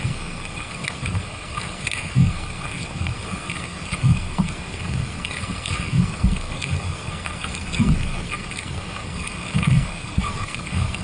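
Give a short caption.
Sea kayak moving across calm water.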